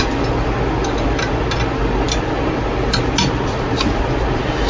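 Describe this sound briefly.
Small screwdriver tightening the screws that clamp a new FEP film into the metal frame of a resin printer's vat, with four sharp clicks of the tool spread through it.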